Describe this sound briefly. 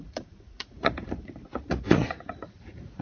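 Socket ratchet and extension working a stiff, partly stripped Torx bolt on a hatch lift support: irregular metallic clicks and clinks.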